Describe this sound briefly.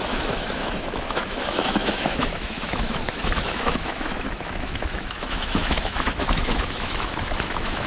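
Electric mountain bike riding a rough dirt trail: a steady rush of tyre noise with constant rattling and knocking from the bike over the bumps.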